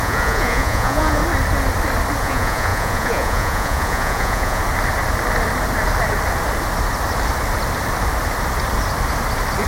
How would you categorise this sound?
Soundscapes > Nature